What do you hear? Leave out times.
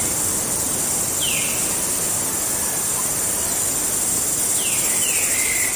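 Tropical forest ambience.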